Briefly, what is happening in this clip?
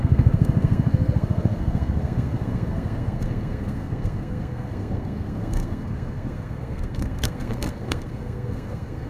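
Low rumble of wind on the microphone and bicycle tyres rolling on asphalt during a ride.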